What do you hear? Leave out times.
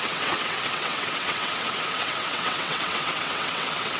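Modified racing motorcycles' engines with short open exhausts running, a loud unbroken engine racket with a steady high note.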